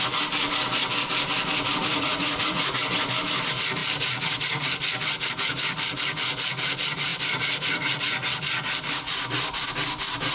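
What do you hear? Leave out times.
Small belt grinder running with a steady hum while a rusty steel bayonet blade is ground against the belt.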